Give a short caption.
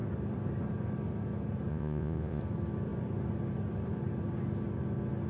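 Cummins ISL8.9 six-cylinder diesel engine and Voith DIWA automatic driveline of a Sunlong SLK6112 bus running at a steady speed: a continuous low drone that holds one pitch throughout.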